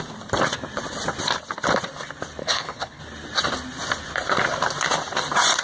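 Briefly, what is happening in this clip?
Paper catalogues and brochures being handled and shuffled: irregular rustling and crinkling.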